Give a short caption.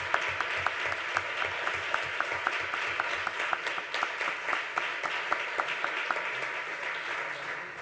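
An audience applauding.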